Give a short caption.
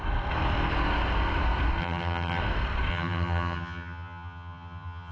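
Motorcycle engine running under way, its level rising and falling with the throttle.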